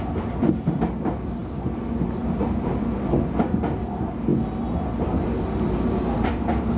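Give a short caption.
Tobu Noda Line commuter train heard from inside the car as it runs into a station.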